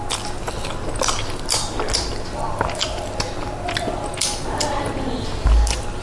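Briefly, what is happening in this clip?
Close-up chewing and biting of rice and curry eaten by hand, with frequent irregular wet clicks and small crunches.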